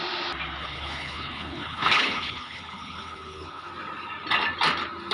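Doosan DX140W wheeled excavator's diesel engine running steadily under load as the boom lowers and the bucket digs into a trench. Short loud bursts of noise come about two seconds in and twice about four and a half seconds in.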